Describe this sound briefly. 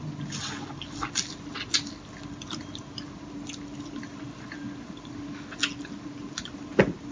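Close-up chewing of a breaded fried pickle dipped in sauce: irregular crunchy bites and wet mouth sounds, a few sharp crunches standing out.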